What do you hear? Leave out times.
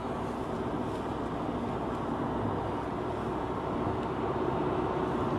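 Car driving at road speed on asphalt, heard from inside the cabin: a steady engine hum under continuous tyre and road noise.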